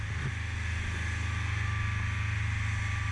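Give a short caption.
A fishing boat's engine running steadily at speed, a deep, even hum, with water rushing past the hull.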